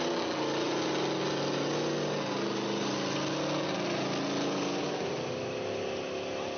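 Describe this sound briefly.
Lifted mud truck's engine running loudly under load as it drives through a mud pit, its pitch drifting with the throttle.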